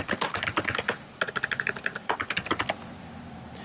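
Computer keyboard typing: a quick run of light keystrokes that stops about three seconds in.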